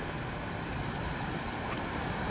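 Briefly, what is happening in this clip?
Street traffic: cars driving along a town street.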